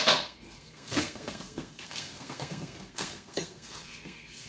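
Packing tape being pulled off a cardboard box and the cardboard flaps being handled: a short loud burst near the start, then scattered scrapes and rustles.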